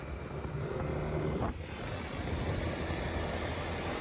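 Motorbike running at road speed, its engine a steady low rumble under wind buffeting the microphone, with one brief knock a little under two seconds in.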